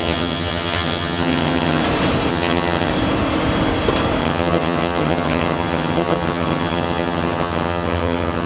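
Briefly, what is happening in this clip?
Diesel engines of heavy earthmoving machinery running under work.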